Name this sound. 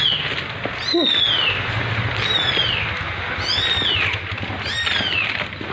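kitten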